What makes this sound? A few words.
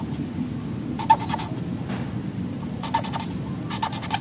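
pen on wood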